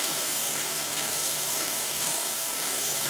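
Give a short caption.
Victorian Railways J class oil-fired steam locomotive J549 edging slowly onto its carriages.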